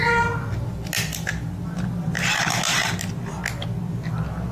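Small clicks and scrapes of 35 mm film and the camera's plastic film guides being handled as the film leader is pushed and bent toward the take-up spool: a few sharp clicks about a second in, then a quick cluster near the middle.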